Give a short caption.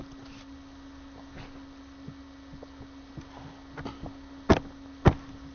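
Steady low electrical hum from the webcam recording, broken by a few sharp knocks.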